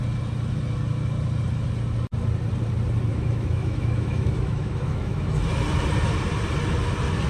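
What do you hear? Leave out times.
A truck's diesel engine running steadily on the move.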